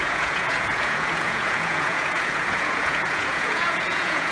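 Large audience applauding steadily, a dense unbroken clapping.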